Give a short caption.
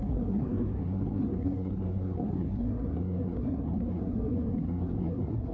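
Suzuki Alto Van (HA36V) 658 cc three-cylinder engine running steadily at expressway cruising speed, with tyre and road rumble, heard inside the small van's cabin.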